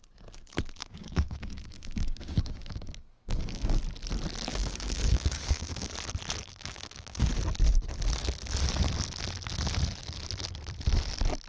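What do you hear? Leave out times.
Makeup brush bristles sweeping directly over the microphone, giving a close, dense scratchy rustle with soft low thuds.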